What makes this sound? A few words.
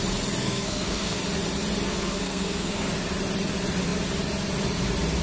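welding machine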